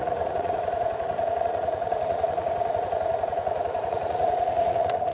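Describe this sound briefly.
A vehicle engine running at a steady pitch.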